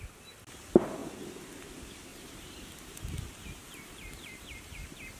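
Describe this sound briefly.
Open wood fire burning under a grill.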